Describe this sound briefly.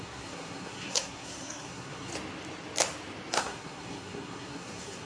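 Stretchy bubble slime, made with air-dry clay and lotion, being squished and folded by hand, with about five sharp pops of trapped air at uneven intervals over a steady background hiss.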